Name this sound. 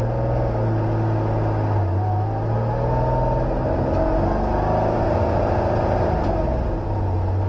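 car engine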